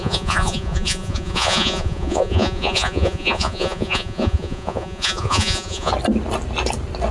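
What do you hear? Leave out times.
A person chewing and biting a vegetable samosa.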